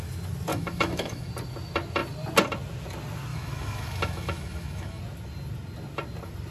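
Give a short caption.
Scattered metallic clicks, knocks and scrapes of a 10 mm socket and extension bar being turned by hand on a power-window regulator bolt inside a car door, over a steady low hum.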